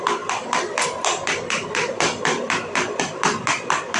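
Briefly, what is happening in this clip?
A kitchen knife pricks holes in pizza dough spread on a steel plate.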